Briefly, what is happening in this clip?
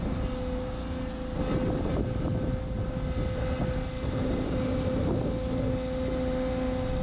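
Bobcat T66 compact track loader's diesel engine running steadily while its raised lift arms hold a sign.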